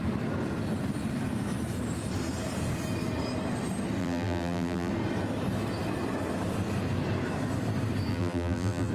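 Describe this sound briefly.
Double-stack container train rolling past at speed: a steady, loud rumble and rattle of steel wheels on rail from the passing well cars.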